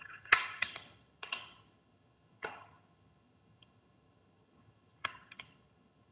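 Small plastic cosmetic cases being snapped open and shut by hand: a string of sharp plastic clicks, several close together near the start, then single snaps spaced a second or more apart.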